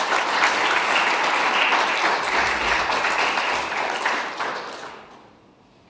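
Audience applause: a room of people clapping steadily for about five seconds, then dying away.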